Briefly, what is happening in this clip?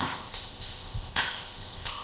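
Chalkboard eraser wiping across a blackboard in uneven strokes, with several sharp knocks against the board.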